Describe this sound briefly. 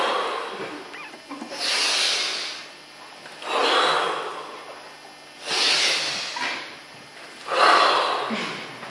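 People breathing loudly and forcefully together in a breathing exercise.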